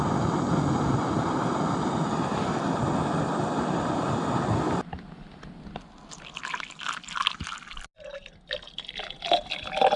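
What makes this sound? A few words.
camp stove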